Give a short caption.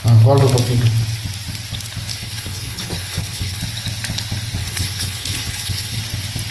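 An egg frying in oil inside a coconut shell over a gas flame, with a steady fine sizzle and faint crackles.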